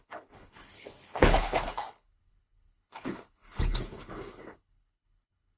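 A cardboard box of colored pencils handled and set down on a wooden desk: a heavy thump about one and a half seconds in, then scraping and another thump around three and a half to four and a half seconds in as it is slid into place.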